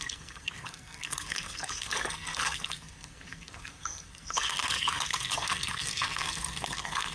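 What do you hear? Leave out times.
A dense mass of catfish thrashing and splashing at the water's surface in a feeding frenzy, a crackling churn of many small splashes. It swells and fades.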